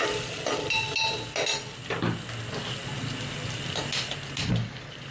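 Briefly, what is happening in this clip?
A steel ladle scrapes and clinks irregularly against an aluminium kadai while sliced onions and curry leaves are stirred. Under it is a light sizzle of the onions frying in oil.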